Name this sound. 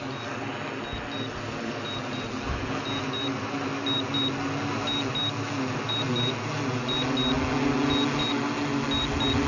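drone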